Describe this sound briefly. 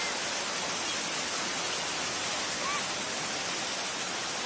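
The long rushing tail of a bomb blast's rumble, a steady hiss like falling spray or heavy rain, slowly fading. A few faint high bird chirps sound through it.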